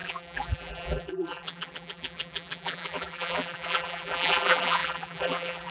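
Hands splashing and sloshing in shallow muddy water, with many small sharp splashes and drips, growing louder near the end.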